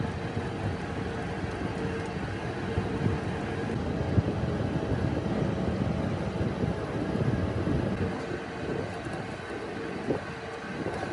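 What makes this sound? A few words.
lathe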